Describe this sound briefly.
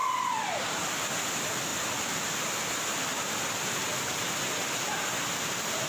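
Muddy floodwater from heavy rain gushing in a torrent over the stone floor of a flooded temple: a steady, loud rush of water.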